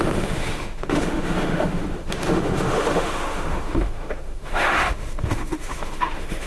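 Cardboard mailer box being opened by hand: scraping and rustling of the cardboard lid and flaps against each other and the paper inside, with a dull knock about three and a half seconds in.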